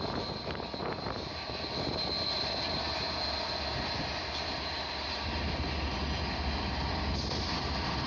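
Class 67 diesel locomotive hauling passenger coaches out, its two-stroke V12 engine a deep steady drone over wheel and rail noise, with the rumble strengthening about halfway through. A thin steady high whine runs through most of it.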